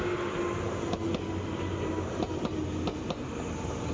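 Jōmō Electric Railway 700-series electric train passing close by with a steady hum. Its wheels click over the rail joints, several of the clicks coming in quick pairs as each bogie crosses.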